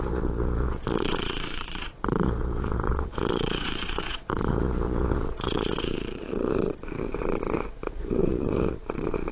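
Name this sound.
cat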